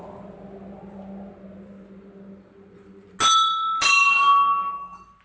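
Metal temple bell struck twice, about half a second apart, each strike ringing on with several clear tones that fade over a second or so. Before the strikes there is a steady low hum.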